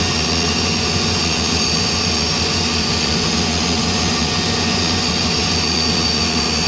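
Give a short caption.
Backhoe's diesel engine running steadily while it holds a suspended load, a constant drone with a high steady whine on top.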